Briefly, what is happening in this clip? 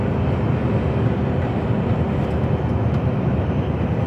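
Steady engine and road noise inside the cab of an HGV container lorry cruising at speed: a deep, even rumble with a faint steady hum over it and the odd faint tick.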